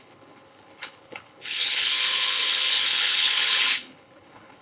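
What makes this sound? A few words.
electric screwdriver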